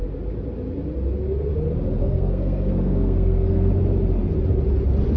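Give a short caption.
Inside the cabin of a New Flyer XD40 bus with a Cummins L9 diesel and Allison B3400xFE transmission.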